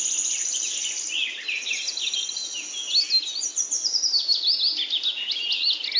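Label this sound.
birds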